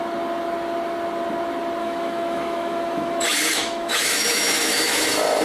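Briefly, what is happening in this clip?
Cordless drill boring cable holes through an OSB board.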